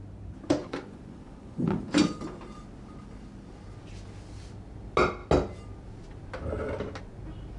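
Kitchen handling sounds: a metal pot and dishes knocking and clinking against a countertop, a few scattered clinks, then two sharp knocks close together about five seconds in, followed by a short scrape.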